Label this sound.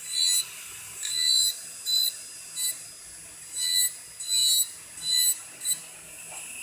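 nail drill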